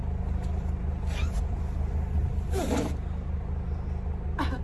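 A car engine idling with a steady low hum, picked up from the vehicle's open rear cargo area. A brief, louder sound rises over it about two and a half seconds in.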